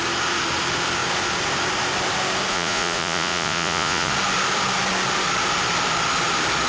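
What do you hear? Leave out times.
A dirt-track race car's engine heard from inside its cockpit, loud and continuous, its pitch rising and falling in slow swings as the throttle comes off and back on through the turns.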